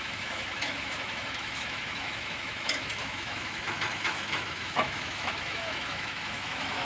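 Steady running engine noise with several short metallic clicks and knocks about two and a half to four and a half seconds in, as the crane's diesel engine is shoved into line with its clutch coupling.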